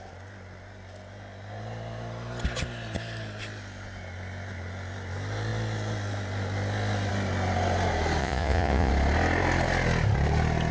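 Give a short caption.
Dirt bike engine labouring up a steep, rocky hillclimb.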